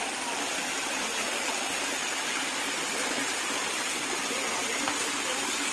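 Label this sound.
waterfall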